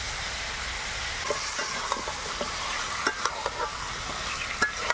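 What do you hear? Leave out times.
Chital fish pieces sizzling and spitting in hot oil in a wok, with a metal spatula scraping against the pan as they are turned. The frying hiss breaks off abruptly at a couple of cuts.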